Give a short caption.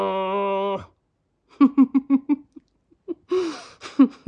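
A woman's voice imitating a tuba playing flat.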